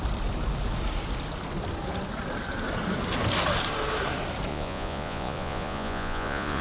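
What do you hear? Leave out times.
Traxxas TRX-4 RC crawler's electric motor and drivetrain running off-road, a steady noisy drone whose pitch wavers and rises a little, mixed with wind noise on the microphone.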